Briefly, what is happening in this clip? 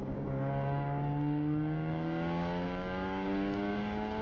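Car engine under acceleration, heard with loud wind on the microphone.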